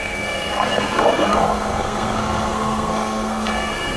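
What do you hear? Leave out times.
Electric fishing shocker whining.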